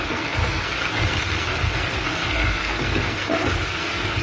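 Chicken pieces and sliced onions sizzling steadily in a metal pot while a wooden spoon stirs them.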